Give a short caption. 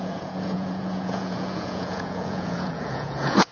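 Skateboard wheels rolling on concrete, a steady rumble.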